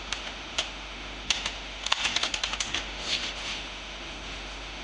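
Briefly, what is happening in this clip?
Typing on a keyboard.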